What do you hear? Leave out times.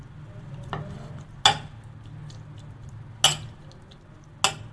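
A metal spoon clinking and tapping against a stainless steel pan as chopped raw chicken is scraped in.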